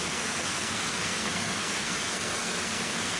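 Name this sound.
ambient noise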